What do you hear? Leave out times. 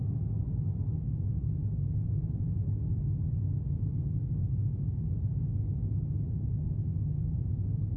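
Cabin noise inside an Airbus A350-1000 climbing out after takeoff: a steady, loud low rumble of the Rolls-Royce Trent XWB engines and airflow over the fuselage, with no change in level.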